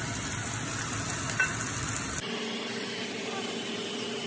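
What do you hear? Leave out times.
Shrimp frying in a wok while a wooden spatula stirs them.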